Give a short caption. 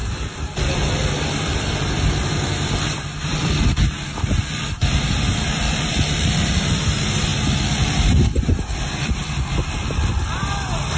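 Outdoor street ambience while walking: road traffic passing, with a low rumble of wind on the phone's microphone.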